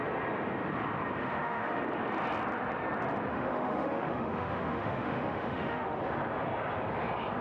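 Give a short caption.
Jet airliner engines running on the runway, a loud steady rushing noise that holds at the same level throughout.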